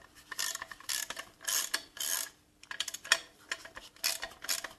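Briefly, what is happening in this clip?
Intermittent metallic clinks, clicks and scraping from a thin homemade steel bracket, bolts and hand tools being fitted against the harmonic balancer of a Volvo V8 engine. A faint steady hum runs under it.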